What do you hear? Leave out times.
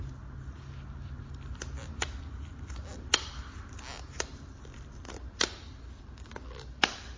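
Latex-gloved hands rubbing, squeezing and tapping a clear latex balloon with confetti inside.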